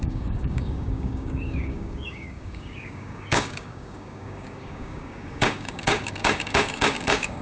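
CO2-powered HK USP airsoft pistol firing sharp shots: one single shot, then about two seconds later a quick string of six shots, roughly three a second.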